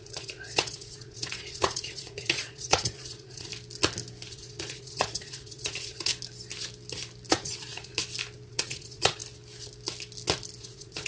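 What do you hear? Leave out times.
Tarot cards being shuffled by hand.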